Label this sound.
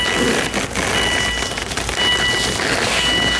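car chime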